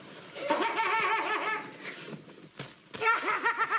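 High, rapid cackling laughter in two bursts on an old film soundtrack, with a short thump between them.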